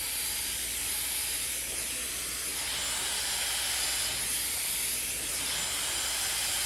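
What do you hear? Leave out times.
Dyson Supersonic hair dryer blowing through a flat concentrator nozzle, a steady rush of air that swells and eases in places as the hair is dried over a round brush.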